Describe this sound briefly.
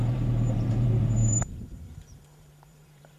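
Birds chirping.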